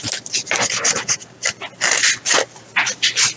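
A trading card being slid into a clear plastic sleeve and holder: a quick run of short, irregular plastic scrapes and rustles.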